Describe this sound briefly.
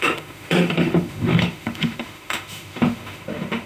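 Scattered clicks and knocks from a large aluminium cooking pot being handled on the stove.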